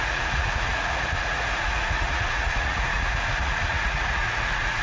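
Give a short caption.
Loud steady wind roar over a GoPro camera in skydiving freefall.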